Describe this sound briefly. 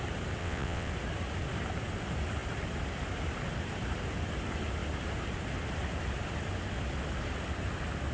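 Bridal Veil Falls at Niagara: a large volume of water plunging over the crest, with the river rushing through rapids at the brink. It makes a loud, steady, unbroken rushing noise, heaviest and deepest in the low end.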